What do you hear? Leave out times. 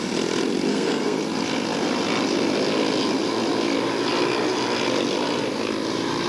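Speedway motorcycles' single-cylinder methanol engines racing around the oval. Their pitch rises and falls again and again as the bikes drive out of the bends and sweep past.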